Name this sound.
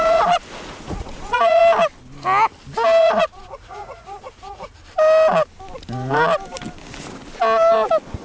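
goose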